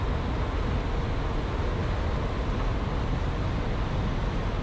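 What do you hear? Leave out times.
Wind rushing over the microphone of a bicycle speeding downhill, with tyre noise on asphalt: a steady, loud, deep rush that does not change.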